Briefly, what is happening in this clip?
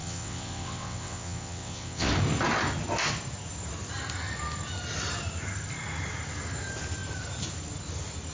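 Steady high-pitched insect drone over outdoor background noise.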